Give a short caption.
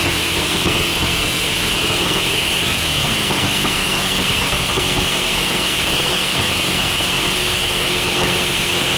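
2000 Suzuki SV650's V-twin engine running under way, with heavy wind rush on the handlebar-mounted camera.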